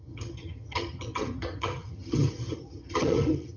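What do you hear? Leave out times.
A few clicks and knocks as the blender jug and lid are handled.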